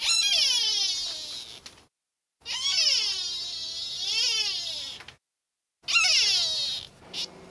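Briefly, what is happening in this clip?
A string of different animal calls.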